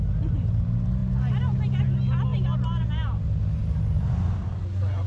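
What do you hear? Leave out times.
An engine running steadily with a low drone.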